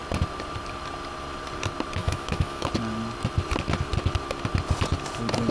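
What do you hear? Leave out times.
Computer keyboard typing: a few scattered keystrokes.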